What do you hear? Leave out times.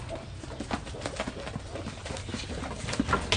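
Goats shuffling and jostling in a wooden pen as a bunch of bananas is handled and set down.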